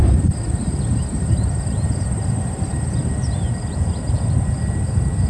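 Jet airliner engine noise from a departing plane, which cuts off suddenly about half a second in. After that comes quiet outdoor ambience: a steady high insect drone and scattered faint chirps.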